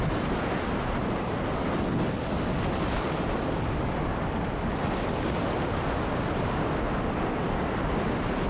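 Sea surf breaking over and washing through a rocky shoreline: a steady, loud rush of water.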